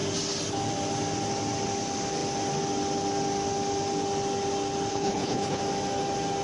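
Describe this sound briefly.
CNC router spindle running and milling pockets into a board: a steady spindle whine over a constant cutting noise.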